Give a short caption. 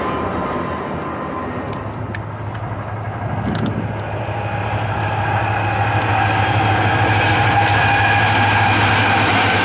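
A freight train passing.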